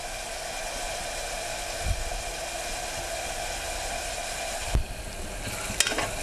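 Chopped onions sizzling in hot oil in an aluminium pressure cooker, a steady frying hiss. From about four and a half seconds in, a metal slotted spoon clicks and scrapes against the pot as they are stirred.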